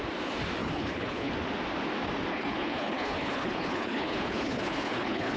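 Spate river's water rushing steadily, an even hiss of running water, with a single brief knock near the end.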